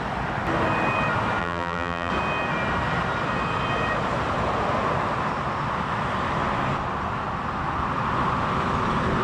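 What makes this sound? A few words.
fire engine siren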